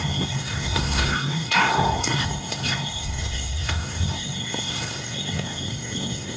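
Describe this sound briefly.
Steady high chirring of insects.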